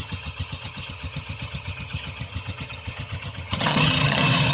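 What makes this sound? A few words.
motorcycle engine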